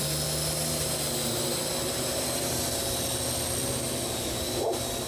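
Parrot AR.Drone quadcopter flying, fitted with new high-speed gears: a steady high whine from its geared motors and propellers that grows gradually fainter as it moves away. A brief squeak about four and a half seconds in.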